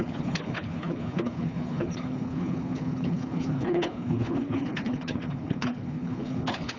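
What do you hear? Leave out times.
New Holland Kobelco E80B midi excavator running steadily with a held humming tone while it digs.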